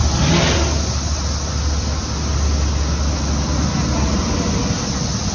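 Steady low rumble of highway traffic, with the loud, even drone of a chorus of Brood X periodical cicadas over it.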